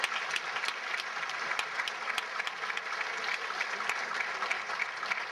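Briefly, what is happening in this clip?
Audience applauding steadily, a dense patter of many hands clapping that does not let up.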